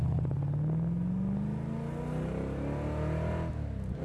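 Holden V8 engine of an HDT VH Commodore Group 3, heard from inside the cabin, accelerating with its pitch rising steadily, then a brief drop near the end, as for a gear change.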